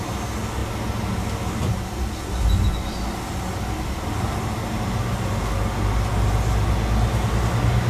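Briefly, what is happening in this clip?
Chizu Express HOT3500 diesel railcar running under power, heard from inside at the front; its engine rumble grows steadily louder as the train accelerates.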